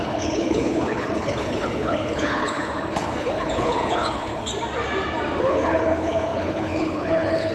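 Badminton rally: several sharp racket strikes on the shuttlecock, with sneakers squeaking on the court floor, in a large echoing hall with voices chattering in the background.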